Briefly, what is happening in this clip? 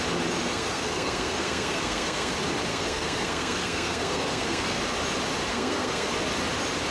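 Spiral conveyor running, its slat chain carrying cartons around the helix, giving a steady, even mechanical noise with no change in level.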